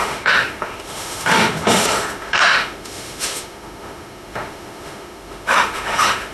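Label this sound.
handling objects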